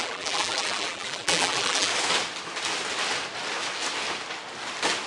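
Thin clear plastic mattress wrapping crinkling and rustling as it is pulled and handled, with sharper crackles about one and a half seconds in and again near the end.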